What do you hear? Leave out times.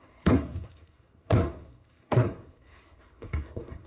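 Black plastic tubs being lifted out of a worm bin and set down: about a dozen irregular thunks and knocks.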